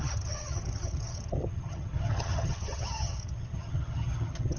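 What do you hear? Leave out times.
Spinning reel being cranked against a hooked fish, its rotor and gears making a zipper-like whirring.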